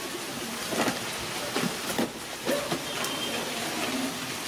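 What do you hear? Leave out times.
Wet handling sounds of a baby monkey being soaped and scrubbed.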